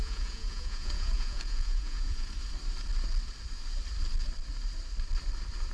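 Heavy wind rumble on the microphone with the continuous hiss of a plastic saucer sled sliding fast over packed snow.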